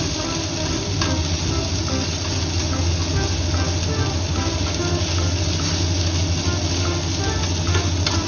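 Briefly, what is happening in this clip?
Sliced onion and red bell pepper sizzling in a nonstick frying pan as they are stirred and tossed with chopsticks.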